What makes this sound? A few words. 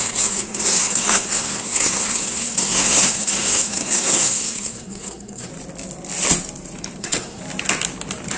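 plastic bag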